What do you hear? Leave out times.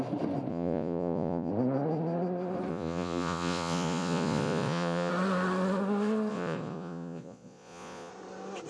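Škoda Fabia Rally2 cars at full attack on a gravel stage. The engines rev up and drop back repeatedly through gear changes and lifts, over several separate passes.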